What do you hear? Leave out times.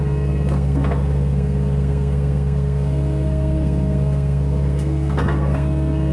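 Cat 262D skid steer's diesel engine running steadily while it powers an inverted hydraulic log splitter. A higher hydraulic whine comes and goes several times as the ram works, with occasional sharp cracks and knocks as oak splits and pieces fall.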